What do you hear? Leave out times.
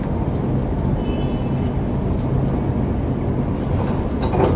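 Steady low hum of kitchen background noise.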